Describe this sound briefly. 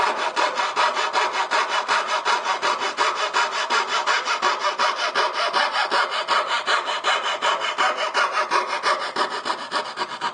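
Fret saw cutting out the waste between dovetails in a wooden board, a steady run of quick back-and-forth strokes.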